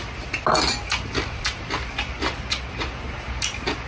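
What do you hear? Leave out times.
Chopsticks and a metal spoon clinking and scraping against a small ceramic bowl during a meal.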